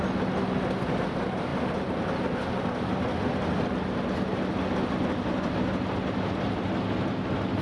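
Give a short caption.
Diesel engine of a 060-DA1 (LDE2100) diesel-electric locomotive running steadily during shunting, with a deep, even hum.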